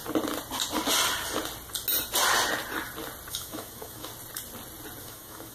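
Metal fork and knife clinking and scraping against a ceramic plate while cutting and picking up pieces of sausage. A few sharper clinks come about one to two and a half seconds in, then only faint taps.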